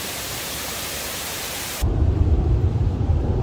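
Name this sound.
waterfall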